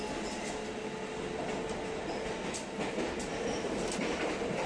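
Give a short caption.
Tokyo Metro 16000 series electric train heard from inside the car as it pulls away and accelerates.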